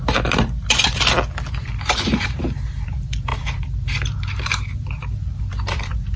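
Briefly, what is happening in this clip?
A person eating close to the microphone: chewing and mouth sounds with scattered sharp clicks as a plastic fork is used.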